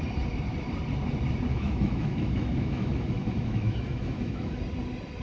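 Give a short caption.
Container wagons of an intermodal freight train rolling past: a steady rumble of wheels on the rails.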